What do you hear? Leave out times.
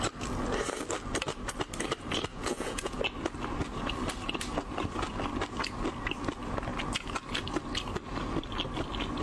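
Close-miked eating of a sauced shrimp: continuous wet chewing, lip-smacking and sucking, with dense quick clicks all through.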